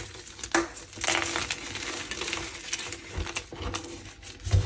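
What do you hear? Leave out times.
Blocks of gym chalk crushed and crumbled by hand: irregular crunching and crackling as the soft chalk breaks and fragments fall onto the heap.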